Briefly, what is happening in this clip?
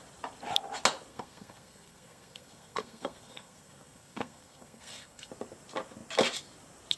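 Chihuahua nosing and pawing at a Trixie Poker Box 2 dog puzzle: irregular clicks and clatters of its plastic lids, sliders and drawers, in small clusters.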